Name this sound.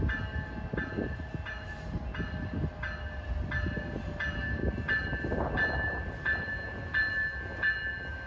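train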